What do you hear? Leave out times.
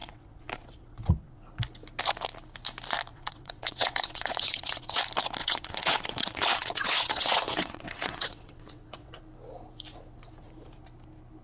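Trading cards handled and flicked through, giving scattered light taps and clicks.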